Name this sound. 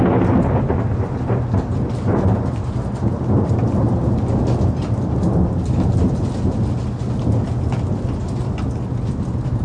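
thunderstorm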